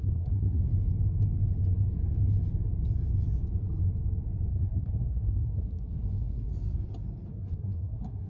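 Low, steady rumble of a car driving slowly, heard from inside the cabin: engine and road noise.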